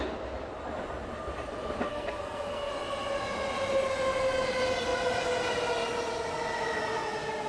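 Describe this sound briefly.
Electric train passing through a station at speed with a steady rumble of wheels on rail.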